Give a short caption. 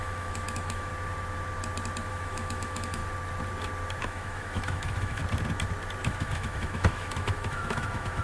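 Computer keyboard typing in two short bursts.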